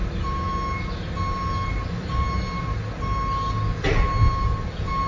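A vehicle's reversing alarm beeping steadily, about one beep a second, over a low engine rumble. A dog barks once a little past three and a half seconds in.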